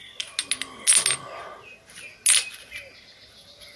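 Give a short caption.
Short metal tubes clinking against each other and onto a stone slab as they are handled and set down: three sharp metallic clicks, each with a brief ring.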